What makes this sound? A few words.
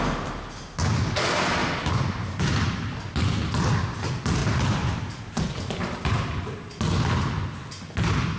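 thumps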